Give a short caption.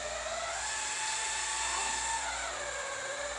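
Small stick vacuum's motor whining steadily as it is pushed over a rug.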